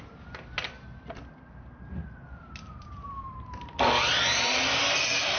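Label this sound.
miter saw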